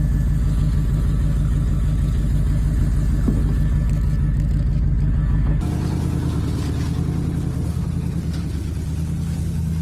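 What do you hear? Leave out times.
An engine running steadily with an even, fast low pulse, while water gushes and splashes onto the ground.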